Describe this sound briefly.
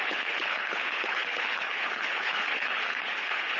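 Large audience applauding steadily in a theatre, a dense patter of many hands clapping.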